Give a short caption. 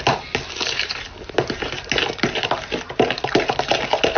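A spoon stirring a thick yogurt and spice marinade in a bowl, with irregular clicks and scrapes of the spoon against the bowl's sides.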